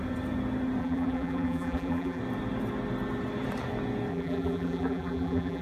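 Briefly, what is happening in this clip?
Steady machine hum from an appliance motor running, holding several constant tones.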